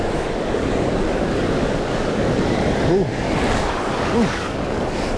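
Breaking surf washing in foamy waves right over a GoPro sitting at the waterline, a steady rushing wash of water and spray close on the microphone.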